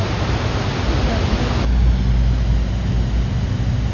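Steady low rumble of a tour boat's engine under a rushing hiss of waterfall and wind; a little under two seconds in, the hiss drops away sharply, leaving the low engine drone.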